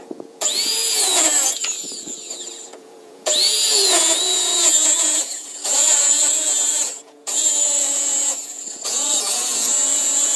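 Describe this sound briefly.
Scattered knocks and clatter of lumber being handled.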